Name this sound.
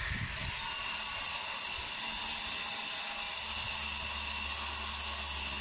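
angle grinder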